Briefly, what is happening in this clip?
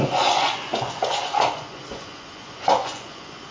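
Hands handling a TFT display shield and plastic kit parts on a table: a few sharp knocks and clicks of hard plastic.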